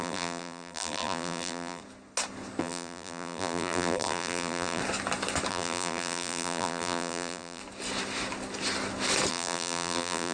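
A folded DJI Mavic Pro drone being pushed into its padded fabric shoulder bag: fabric rustling and scraping with a few sharp plastic clicks and knocks. The loudest knock comes about four seconds in. The drone is a snug fit in the compartment.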